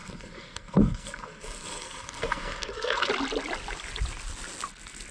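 A single knock about a second in, then a kayak paddle stroking through calm water with a light swishing and dripping.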